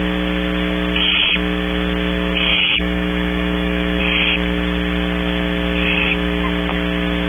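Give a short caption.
Barn owl nestlings' begging calls.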